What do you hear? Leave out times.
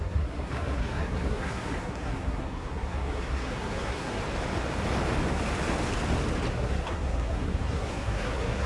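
Choppy sea waves washing and breaking, with wind buffeting the microphone.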